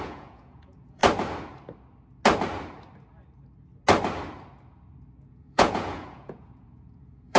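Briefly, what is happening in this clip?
9mm pistol fired in slow, single aimed shots at an indoor range.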